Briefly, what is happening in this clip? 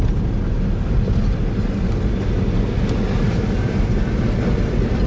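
Steady engine and road rumble heard inside the cabin of a Toyota Land Cruiser FZJ80 driving a rough dirt track.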